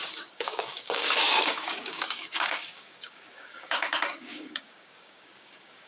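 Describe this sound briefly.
Irregular rustling and crinkling handling noise in bursts.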